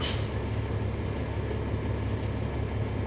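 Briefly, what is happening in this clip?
Cummins ISL9 inline-six diesel engine of a 2011 NABI 416.15 transit bus running steadily, heard from on board.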